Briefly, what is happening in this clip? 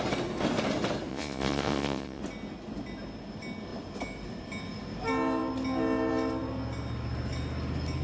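Norfolk Southern diesel locomotives passing close.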